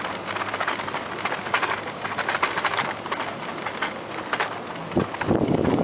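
Bicycle wheels rolling over the boards of a wooden boardwalk: a dense, irregular patter of clicks and rattles. About four and a half seconds in, a louder low rushing noise comes up.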